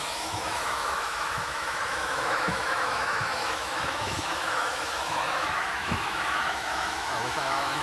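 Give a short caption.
Filter Queen Majestic vacuum cleaner running steadily, sucking fine dust through its hose and attachment tool, with a few soft knocks scattered through.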